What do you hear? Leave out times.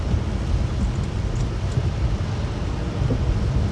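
Car rumble and tyre noise from inside the cabin while driving on a rain-soaked road, with a steady hiss of rain and spray.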